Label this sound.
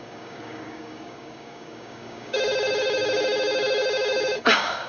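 telephone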